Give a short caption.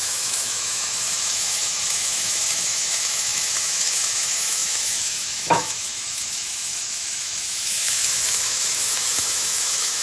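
Diced bell peppers frying in oil in a pan, a steady sizzle.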